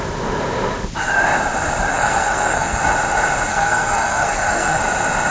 breathing into mic
air, human